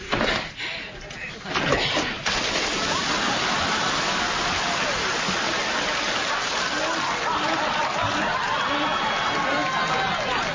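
Water pouring down onto a person in a steady, heavy splashing rush that starts about two seconds in.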